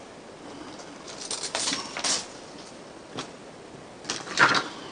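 Cut steel electric guitar strings being pulled off the tuning posts and coiled by hand: faint scratchy rustling of wire, in two short bursts about two seconds in and near the end.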